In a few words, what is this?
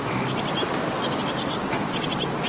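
bird chicks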